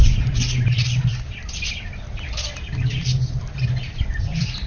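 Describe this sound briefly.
Birds chirping and squawking in the background, many short high calls, over a low rumble.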